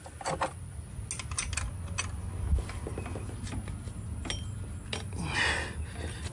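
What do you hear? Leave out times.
Metal tools clicking and clinking against engine parts as a 14 mm wrench works the belt tensioner and the serpentine belt is fitted onto its pulleys, with scattered sharp clicks and a few dull knocks.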